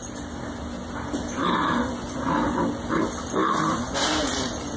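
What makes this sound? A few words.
puppy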